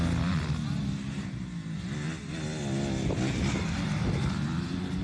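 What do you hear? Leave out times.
Motocross bike engine working hard, its pitch rising and falling again and again as the throttle is opened and shut.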